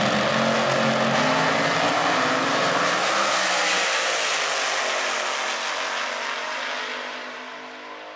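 Nostalgia drag-racing dragsters at full throttle on a pass down the strip, a loud, raw engine note. Near the middle the pitch falls, and the sound fades over the last few seconds as the cars move away.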